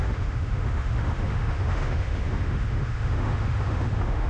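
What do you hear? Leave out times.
Heavy, steady wind rumble on the microphone of a Yamaha MT-09 motorcycle cruising at highway speed, with the bike's engine running under it.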